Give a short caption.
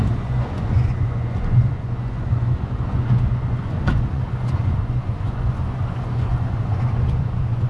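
Wooden roller coaster train climbing its chain lift hill, a steady low drone from the lift.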